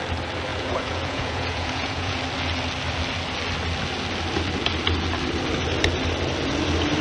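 Model train rolling along the layout track as it approaches, a steady rolling rumble that grows louder toward the end, over a steady low hum.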